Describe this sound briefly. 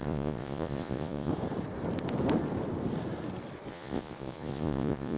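Mountain bike riding on an asphalt road: tyre noise and wind buffeting the microphone, with the freewheel's ratchet ticking.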